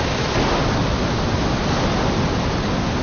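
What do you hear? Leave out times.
Thunderstorm: thunder rumbling.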